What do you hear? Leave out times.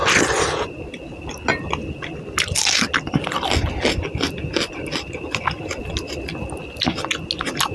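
Close-up eating sounds: a person chewing and smacking through mouthfuls of puti fish curry and rice, with frequent small clicks and occasional crunches.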